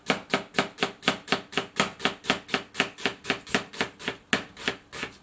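Kitchen knife thinly slicing a halved onion on a cutting board, each stroke knocking the board in a steady rhythm of about four to five cuts a second, with a brief pause near the end.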